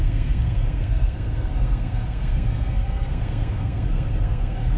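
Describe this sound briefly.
Steady rush and low rumble of airflow around a glider's canopy in flight while thermalling.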